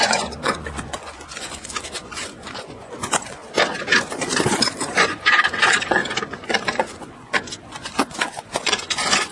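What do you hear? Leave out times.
Hand work on sawmill parts: irregular clicks, light knocks, scraping and rustling as parts, plastic wrapping and paper instruction sheets are handled.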